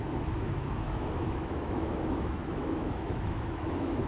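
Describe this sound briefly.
Steady rolling noise of a hardtail mountain bike's tyres on pavement and wind rushing over the mic of a handlebar-mounted action camera while riding, with car traffic passing on the street alongside.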